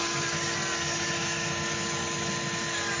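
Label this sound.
vacuum and rotary tool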